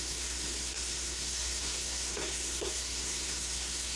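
Dried anchovies in a sticky soy and rice-syrup (jocheong) glaze sizzling steadily in a frying pan over gentle heat. There are a few light clicks of a wooden spoon stirring against the pan.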